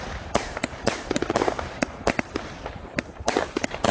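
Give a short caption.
Argento Pyroshow 2000 Hermes firework compound cake, 20 mm calibre, firing continuously.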